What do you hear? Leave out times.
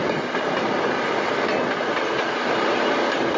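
Motor draisine running along narrow-gauge track, heard from aboard: its engine runs steadily and the wheels click and clatter over the rail joints.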